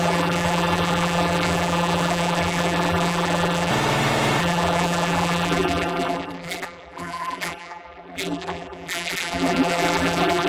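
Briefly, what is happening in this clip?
A 12-head flat embroidery machine running steadily on a stitching test. The heads make an even mechanical hum with steady tones.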